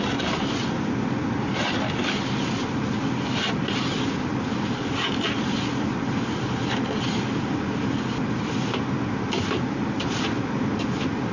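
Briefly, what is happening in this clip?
Snow being brushed and scraped off a car windshield, heard from inside the car.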